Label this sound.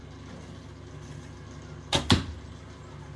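bow and arrow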